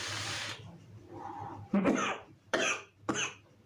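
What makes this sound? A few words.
vaping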